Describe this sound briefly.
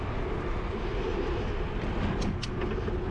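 Wind rushing over the microphone of a bicycle-mounted action camera while riding, with tyre noise on asphalt and a faint steady hum.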